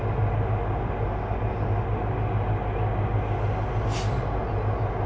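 Trenitalia electric locomotives at the head of a freight train, running with a steady low hum. A short hiss of released air comes about four seconds in.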